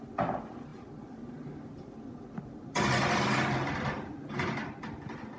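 A sharp metallic clank about half a second in, then a metal muffin tin scraping along the wire oven rack for about a second as it is slid into the oven, with a shorter scrape a second later.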